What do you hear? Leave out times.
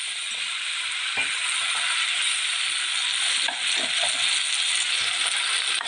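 Tomato-onion masala paste sizzling in hot oil in a stainless steel kadai, with a steady hiss, while a spatula stirs it and now and then scrapes and clicks against the pan.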